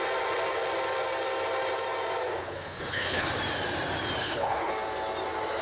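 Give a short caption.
Diesel locomotive horn sounding two long blasts.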